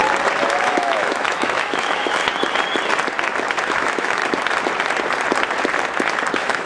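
Audience applauding steadily, a dense spatter of many hands clapping.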